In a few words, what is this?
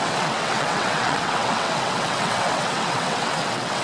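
ocean waves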